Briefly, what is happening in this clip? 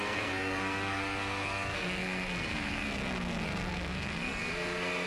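Onboard sound of a small single-cylinder racing motorcycle engine at full load, revving up through the gears and falling back on braking and downshifts, over and over around the lap.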